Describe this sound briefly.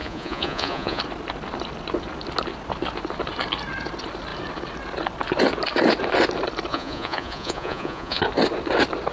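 Eating sounds: wide noodles in chili-sesame sauce being slurped off chopsticks and chewed.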